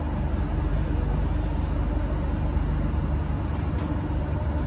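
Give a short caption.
Steady low hum of a stationary C151A metro train car's onboard equipment.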